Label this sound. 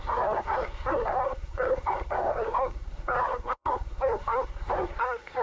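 dog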